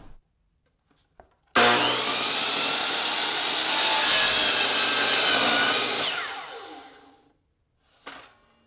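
DeWalt 10-inch compound miter saw starting suddenly about one and a half seconds in and cutting through a strip of PVC decking, then the blade winding down with a falling whine and stopping. A couple of light clicks follow near the end.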